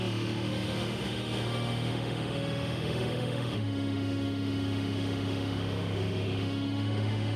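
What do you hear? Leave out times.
Drag-racing car engine held at high revs during a burnout, with a steady high-pitched note.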